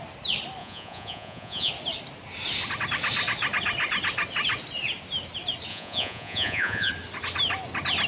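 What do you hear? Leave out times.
Yellow-vented bulbuls chirping at the nest.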